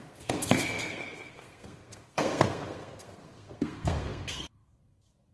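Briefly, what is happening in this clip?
Tennis ball being struck by rackets and bouncing on an indoor hard court.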